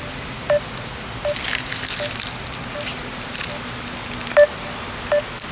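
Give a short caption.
A phone's outgoing-call tone.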